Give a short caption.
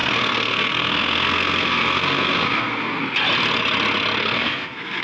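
Sonalika DI-750 tractor's diesel engine running steadily while it pulls a trolley loaded with soil through mud.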